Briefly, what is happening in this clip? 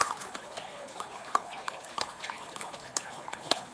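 Pickleball paddles hitting the plastic ball in a rally.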